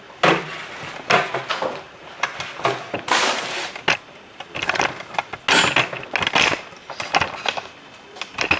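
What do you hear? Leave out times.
A camera and its stand being picked up, moved and set down, heard close on the camera's own microphone: irregular clicks, knocks and rubbing.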